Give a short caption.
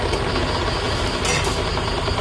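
Tap water running into a stainless-steel sink as raw shrimp are rinsed by hand, a steady rushing noise.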